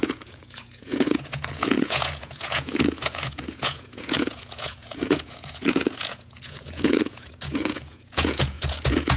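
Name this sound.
ice chewing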